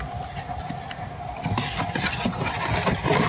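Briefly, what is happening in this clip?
Cardboard boxes and plastic-wrapped packs being handled on bubble wrap: scattered taps, knocks and scrapes.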